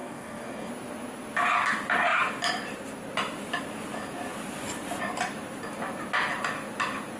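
A metal spoon stirring thick yogurt and peanut butter in a glass bowl, scraping and clinking irregularly against the glass. The stirring starts about one and a half seconds in, after a quiet stretch.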